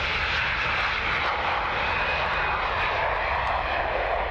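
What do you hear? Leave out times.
Airbus A330-200 twin-engine jet airliner taking off.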